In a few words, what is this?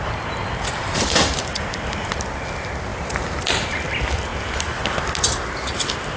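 campfire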